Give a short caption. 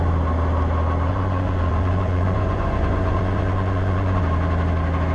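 Robinson R44 helicopter's six-cylinder Lycoming piston engine and rotor running steadily on the ground, heard from inside the cabin as a loud, even drone.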